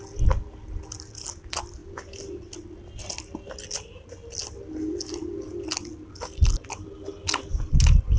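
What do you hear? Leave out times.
Close-miked mouth sounds of eating steamed momo dumplings dipped in chutney: soft bites and wet chewing with many small sharp clicks and smacks, and a few low thumps.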